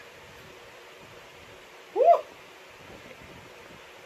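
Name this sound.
human voice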